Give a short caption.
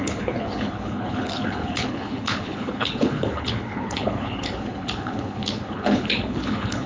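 Wet squishing and clicking of fingers kneading rice into chicken curry gravy on a metal plate. The sounds come as irregular short squelches.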